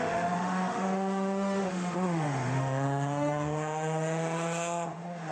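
Drag-racing cars accelerating hard down the strip, the engine note holding steady, dropping at a gear change about two seconds in, then climbing again. The sound breaks off abruptly near the end.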